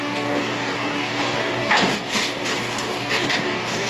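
Rotted, water-damaged particle-board subfloor being broken and pulled up by hand in chunks, giving a few short cracks and crumbling scrapes about two seconds in and again near the end, over a steady low hum.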